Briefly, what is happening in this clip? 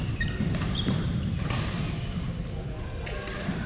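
Badminton rackets striking shuttlecocks in rallies across several courts: sharp pops at irregular intervals, echoing in a large gym hall over the sound of players' voices.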